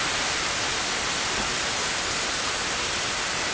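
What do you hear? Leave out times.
Steady hiss of escaping steam from a YG-class metre-gauge steam locomotive under steam.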